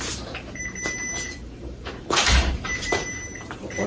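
An office door swinging shut with a single soft thud about halfway through, over quiet room tone.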